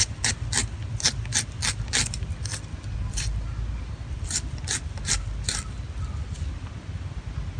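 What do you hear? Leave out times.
A small knife slicing through a raw red onion held in the hand.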